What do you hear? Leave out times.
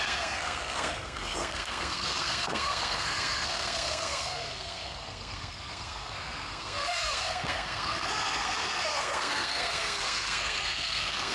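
Associated B5M 2WD electric RC buggy running laps on a dirt track. Its motor and gears whine, rising and falling in pitch as it speeds up, slows and passes, with tyre hiss on the dirt that swells and fades. A few sharp knocks come from landings or hits.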